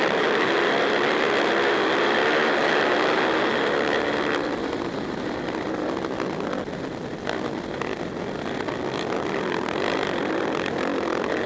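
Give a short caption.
Several racing quads (sport ATVs) running under hard throttle, their engines loud and continuous, the pitch rising and falling over and over as they accelerate and ease off.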